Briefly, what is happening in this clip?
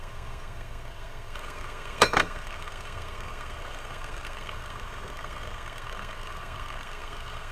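Plastic-foil pouches of a self-heating instant meal crinkling and rustling as they are handled and opened.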